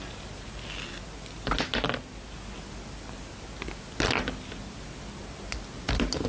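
Utility knife blade slicing through a bar of soap: three short cuts, about one and a half seconds in, about four seconds in, and near the end.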